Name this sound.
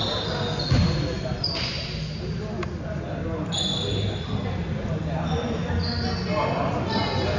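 basketball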